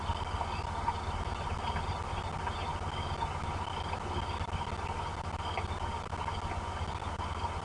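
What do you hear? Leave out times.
Steady rain on an outdoor wildlife camera's microphone: a low, even rumble with a fine pattering crackle.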